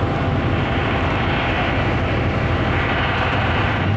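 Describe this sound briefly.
Isuzu Giga dump truck's diesel engine running steadily.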